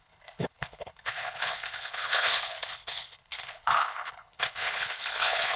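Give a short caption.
A handful of small metal trinkets (shaped paper clips, coins and charms) clattering as a hand rummages through them in a bucket and scatters them onto a tray, in a string of short jingling rattles.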